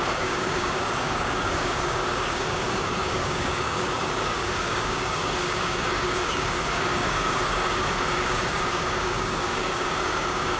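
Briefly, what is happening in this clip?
Electric-hauled freight train of container and tank wagons passing close by. The wheels make a steady rolling rumble on the rails.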